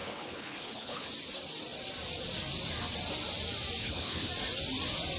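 Several rattlesnakes rattling at once: a steady, hissing buzz that grows a little louder about two seconds in.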